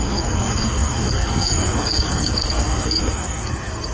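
Insects chirring: a steady high-pitched trill with a faster pulsing call above it, about three pulses a second, over a low rumble.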